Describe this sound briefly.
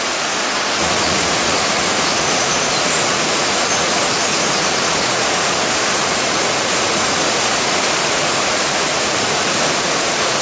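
The Río Saja in flood, fast brown water rushing past in a steady, even noise.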